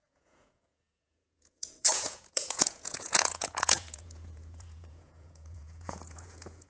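Something torn and crinkled by hand: a dense run of loud tearing crackles starts about one and a half seconds in and lasts about two seconds. A low steady hum with a few light clicks follows.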